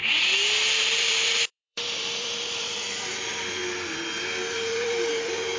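Upright vacuum cleaner switched on at its power button: the motor spins up with a rising whine and settles into a loud, steady run. The sound cuts out completely for a moment about two seconds in, then the vacuum runs on steadily.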